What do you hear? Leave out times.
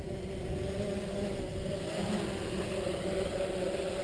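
Talon Hex hexacopter's six electric motors and propellers humming steadily as it descends and hovers low to land.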